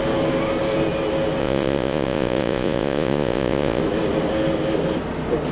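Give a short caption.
Cabin sound of a 2010 Gillig Low Floor BRT transit bus under way, its Cummins ISL diesel and Allison B400R automatic transmission running with a steady rumble.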